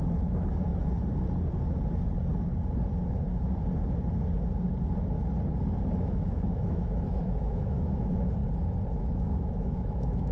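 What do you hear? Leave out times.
Steady, heavy wind rumble on the microphone of a bicycle-mounted camera while riding at speed.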